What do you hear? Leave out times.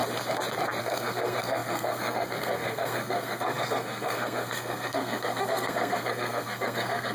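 Keeshond mother and her 16-day-old puppies: a quick, even run of soft breathy pulses, with a few short rising squeaks now and then.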